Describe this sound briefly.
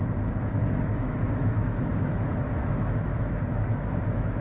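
Mercedes-Benz W124 driving at a steady cruise, heard from inside the cabin: an even engine hum under tyre and road noise.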